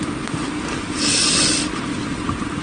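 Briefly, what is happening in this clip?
Campfire crackling, scattered sharp pops over a steady low outdoor rumble.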